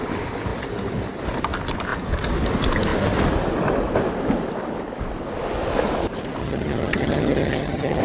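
Sea waves washing against a rocky shore, surging and easing, with wind buffeting the microphone and a few short ticks.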